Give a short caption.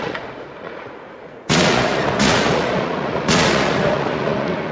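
Aerial firework shells bursting.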